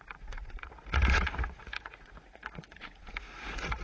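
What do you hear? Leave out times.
Underwater sound picked up through a GoPro's waterproof housing on a chum pot.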